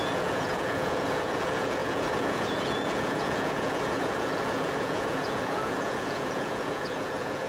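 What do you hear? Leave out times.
SAR 930 class Alco diesel-electric locomotive's V12 251 diesel engine idling steadily with the locomotive standing still.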